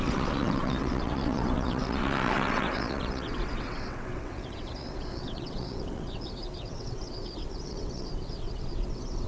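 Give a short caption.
Distant rumble of a four-engined Airbus A340's CFM56 turbofans as the airliner climbs away overhead, swelling and fading in waves, with fast high chirping throughout.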